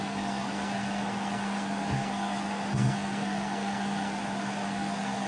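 A steady motor hum with a constant low tone and an even hiss, like a kitchen fan running. Two soft knocks come a little before the middle.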